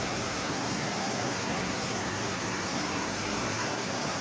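Kunhar River in flood after heavy rain, its muddy water rushing steadily under the bridge in a constant, even roar.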